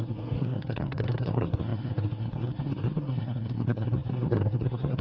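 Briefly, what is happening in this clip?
Wind rushing over the microphone of a bicycle-mounted camera, along with road-bike tyres rolling on tarmac, while coasting downhill at about 20 mph. The rumble is steady, broken by scattered short clicks.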